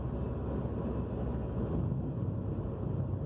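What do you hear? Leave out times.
Steady road and engine noise inside the cabin of a moving car.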